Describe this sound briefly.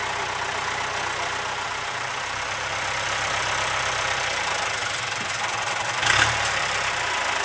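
Farm tractor's diesel engine running as the tractor moves off with a load on its loader. The revs rise and fall.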